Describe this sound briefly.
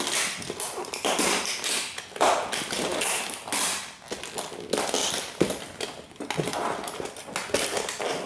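Heavy platform-soled Dr. Martens Jadon boots stepping on and grinding a model Bugatti toy car: a continuous, irregular run of cracking, crunching and clattering as the car's body and small parts break under the soles.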